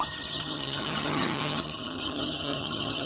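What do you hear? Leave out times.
A stream of tap water pouring into a mini washing machine's tub, splashing onto the soaked clothes and the water already inside as it fills for the rinse.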